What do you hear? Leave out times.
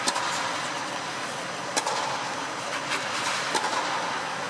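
Tennis balls struck by racquets on an indoor court: scattered sharp pops at irregular intervals over a steady rushing background noise.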